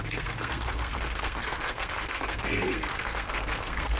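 A small audience clapping in a steady round of applause, with a short snatch of a voice partway through.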